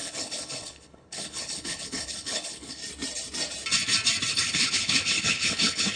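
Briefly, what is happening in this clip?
Hand wire brush scrubbing a rusty steel scooter expansion-chamber exhaust in quick, even back-and-forth strokes, roughing up the surface and knocking off rust flakes so paint will stick.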